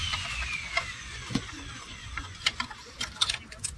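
Hand tools working on the carburetor and linkage of a small Briggs & Stratton engine, giving scattered light metallic clicks and taps. A steady hum stops right at the start, and a thin whine keeps falling in pitch over the first couple of seconds.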